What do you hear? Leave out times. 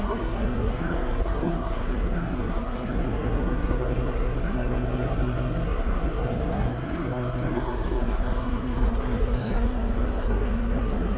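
Liebherr LTM1350-6.1 mobile crane's engine and machinery running: a loud, steady rumble.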